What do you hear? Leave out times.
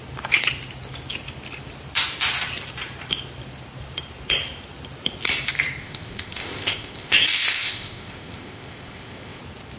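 Small plastic slime pots and squishy toys handled by hand: scattered light clicks and taps.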